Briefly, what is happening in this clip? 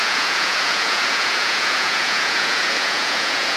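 Heavy rain falling steadily: a loud, even hiss that holds without a break.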